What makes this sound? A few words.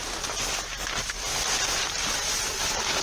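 crawling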